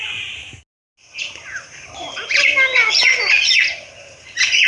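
Small birds chirping: a flurry of quick, sharp, high calls that falls off, then a second flurry near the end. A brief gap of silence comes about a second in.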